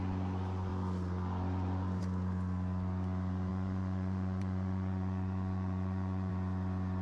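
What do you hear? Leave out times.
EGO 56V Select Cut cordless lawn mower running while mowing.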